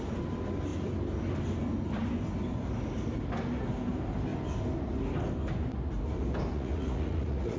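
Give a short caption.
Ghost-train ride car rolling along its track: a steady low rumble and clatter of the wheels, with occasional clicks.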